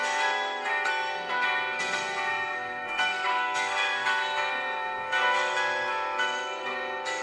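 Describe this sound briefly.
Church tower bells pealing: the retuned 1875 Meneely & Kimberly bell with four smaller Whitechapel bells, struck in quick succession so that their long-ringing tones overlap.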